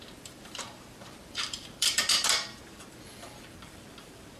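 Sharp metal-on-metal clicks and clinks as locking pliers are set over a metal drill guide block held against an exhaust manifold flange: a few light taps, a quick cluster of five or so clicks about two seconds in, and one more click near the end.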